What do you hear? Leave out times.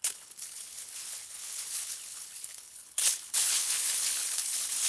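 Lumps of wood charcoal being dropped and loaded by hand into a clay furnace.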